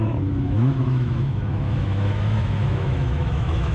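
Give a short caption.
A car engine running loud and close.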